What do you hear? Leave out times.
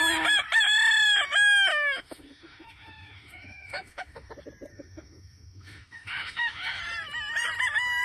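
Gamefowl roosters crowing again and again, about four long bouts with quieter gaps between.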